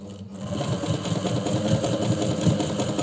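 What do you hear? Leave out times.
1954 Singer 216 zigzag sewing machine standing still with a few faint clicks.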